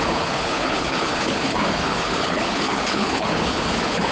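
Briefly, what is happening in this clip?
Automatic 4 mm R-pin wire forming machine running.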